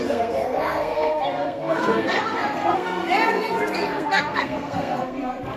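Many children's voices chattering and calling out over one another in a large indoor room, with no single clear speaker.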